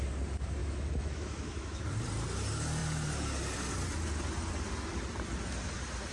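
Small two-wheeler engine running as the bike rides off, rising in pitch as it speeds up about two seconds in, with road and wind noise.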